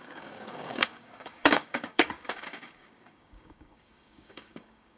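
Skateboard wheels rolling over brick paving, getting louder, then a sharp pop about a second in followed by several loud slaps and clatter of the board that die out by about three seconds.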